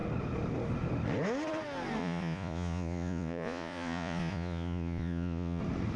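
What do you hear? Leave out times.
Motorcycle engines. First one engine slows from highway speed, its pitch falling steadily over wind rush.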